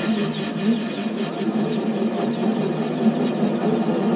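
Chinese mini lathe running, its parting tool resting in the cut, with a fast, light ticking from the tool over the steady hum of the motor and gears.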